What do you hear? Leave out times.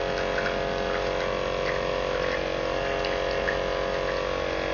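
IMONS Mini capsule espresso maker: a single beep.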